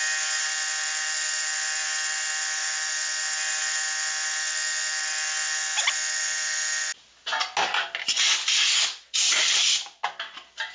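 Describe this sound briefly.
Milling machine end mill cutting a metal part clamped in a vise.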